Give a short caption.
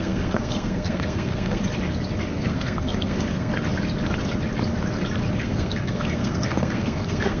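A cat grooming itself close up, its tongue licking its fur in many small, irregular wet clicks. A faint steady hum lies beneath.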